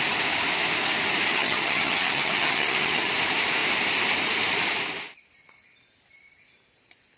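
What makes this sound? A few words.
waterfall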